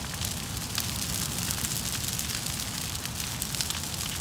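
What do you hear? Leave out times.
Large brush pile of broken tree limbs burning: a steady rushing of flames with many sharp crackles and pops of burning wood throughout, over a low rumble.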